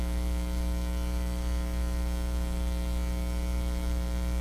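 Steady electrical mains hum with a buzz above it, unchanging throughout.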